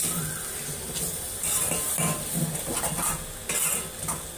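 A spatula stirring pieces of goat lung in a kadai, scraping and knocking against the pan, over a light sizzle of the meat sautéing. The sharpest knock comes about two seconds in.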